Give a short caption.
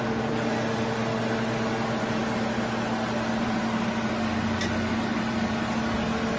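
Steady mechanical hum.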